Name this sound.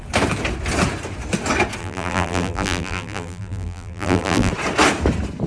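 metal sheets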